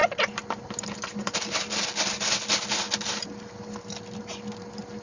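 A rapid run of light clicks and rattles, like small hard objects being handled, that thins out after about three and a half seconds, over a faint steady hum.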